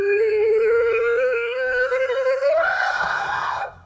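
A long, loud vocal scream held on one note for nearly four seconds. Its pitch creeps up slowly, climbs sharply near the end and turns rough and noisy, then cuts off.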